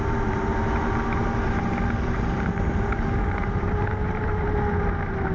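Dirt-track race car engine running hard at steady high revs, heard from inside the cockpit, its pitch rising slightly and then easing off around four seconds in, over a constant low rumble.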